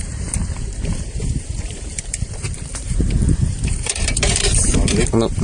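Wind buffeting the microphone over open water, a low, uneven rumble, with a few sharp clicks and knocks in the last two seconds.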